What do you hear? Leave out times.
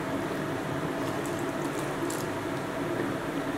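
Plastic scoop ladling and pouring thick syrup over pitha soaking in a bowl: faint liquid trickling and dripping with a few light ticks, over a steady low background hum.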